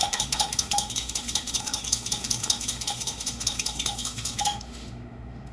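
A hard-boiled egg shaken with a little water inside a closed glass jar, knocking against the glass in fast rattling clicks as its shell is cracked and loosened. The shaking stops about four and a half seconds in.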